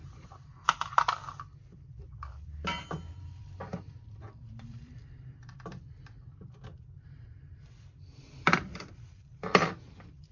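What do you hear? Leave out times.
Small plastic clicks and clatter from a hammer-type inertia bullet puller being handled and its cap worked, the bullet already knocked free inside.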